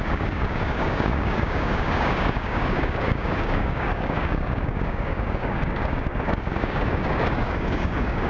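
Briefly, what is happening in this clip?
Steady rush of air over the microphone of a camera riding on an unpowered radio-controlled slope-soaring glider in flight.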